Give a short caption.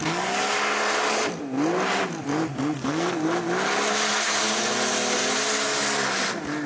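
A 2017 Arctic Cat King Cat snowmobile's turbocharged four-stroke three-cylinder engine revs hard under load in deep powder. Its pitch swoops up and down again and again with the throttle, over a loud rushing hiss. The sound drops away suddenly several times.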